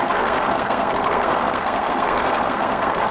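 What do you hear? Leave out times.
Film projector running.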